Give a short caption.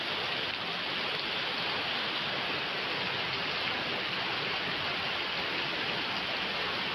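Heavy rain pouring steadily onto wet gravel ground and puddles, an even, unbroken hiss of splashing drops.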